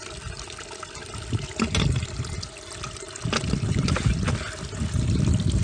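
Water sloshing and trickling in uneven surges, louder from about three and a half seconds in, with a few sharp clicks.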